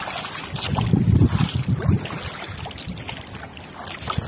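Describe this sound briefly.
Water lapping against the hull of a small boat in low swells, with wind on the microphone and scattered small clicks and knocks.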